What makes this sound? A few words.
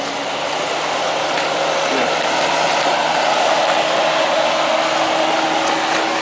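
jeep engine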